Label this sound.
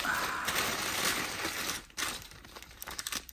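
parchment paper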